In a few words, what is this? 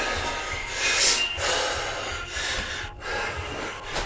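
heavy breathing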